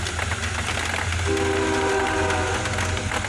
Soundscapes > Urban
Rain And Train And Car
This is a recording of the rain outside my bedroom window. A train passes by, then a car.